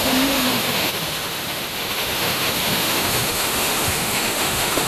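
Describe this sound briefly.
Hailstorm: hail and heavy rain falling steadily on a street and the surfaces around it, an unbroken dense pelting.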